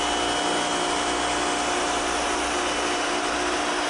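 Electric pressure washer running, its motor and pump giving a steady whine under the hiss of the high-pressure water jet from a 25-degree nozzle striking vinyl siding.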